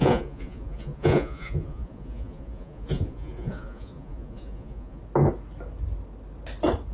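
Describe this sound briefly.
Metal kitchen tongs clicking and knocking against a ceramic baking dish and plate while cooked eel meat is picked off the bone.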